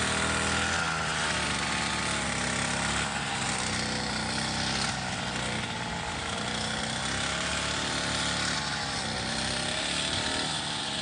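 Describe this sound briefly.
A small petrol engine of a garden power tool runs steadily throughout, its pitch wavering slightly up and down.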